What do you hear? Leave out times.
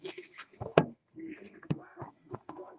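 Plastic shrink wrap and a foil card pack being torn and crinkled as a sealed Topps Supreme football card box is opened, in several separate bursts of ripping and rustling with quieter handling between.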